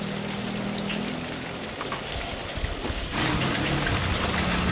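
Hot oil sizzling and crackling in a wok over a gas stove. About three seconds in, it becomes louder, busier deep-frying with a low hum underneath, as battered pieces of chicken bubble in a wok of oil.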